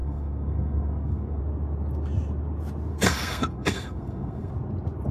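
A man coughs twice, about two thirds of the way through: one strong cough followed by a smaller one. Under it runs the steady low rumble of the car's cabin.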